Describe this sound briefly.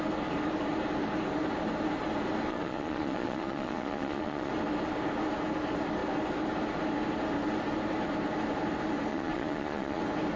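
Old milling machine running steadily as it drills a hole in a workpiece held in the vise: a constant machine hum with steady tones and no change in speed.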